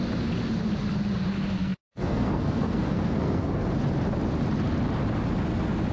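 Jet ski engine running steadily, with wind buffeting the microphone and water rushing. About two seconds in the sound drops out for a moment at an edit, then returns as mostly wind and water rush over the engine.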